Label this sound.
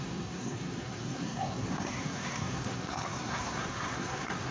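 ambience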